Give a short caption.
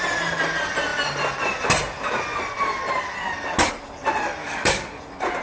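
Shvetsov ASh-62 nine-cylinder radial aero engine being started: a whine falling in pitch as it is cranked over.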